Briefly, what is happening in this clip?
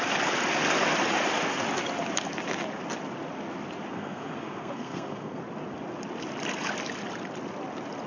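Steady rush of river water at a rocky shoreline, with wind on the microphone.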